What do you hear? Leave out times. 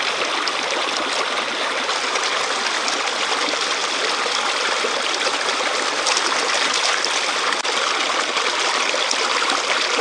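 Shallow rocky stream flowing and babbling steadily, with a few faint clicks now and then.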